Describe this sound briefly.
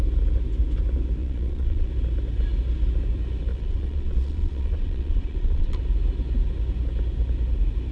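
Cabin sound of a DB Class 612 diesel multiple unit under way: a steady low rumble of its diesel engines and running gear.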